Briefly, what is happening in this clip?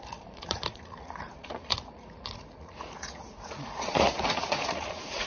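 A person chewing and biting crunchy fried takeout food.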